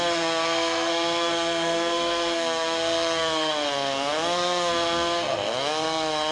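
Chainsaw running at high revs. Its engine note sags in pitch briefly a few times as it takes load in the cut: once near the start, again about four seconds in, and most deeply about five and a half seconds in.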